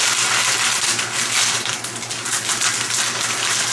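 Dry banana bread mix pouring from its torn plastic pouch into a mixing bowl: a quick, dense rustling patter.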